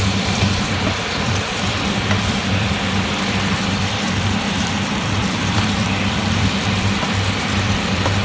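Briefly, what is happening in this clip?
Chicken adobo sizzling and simmering in a frying pan over a steady low electrical hum.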